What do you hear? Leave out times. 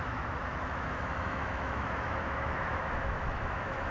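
Jet airliner engine noise: a Boeing 747-400 landing and rolling out.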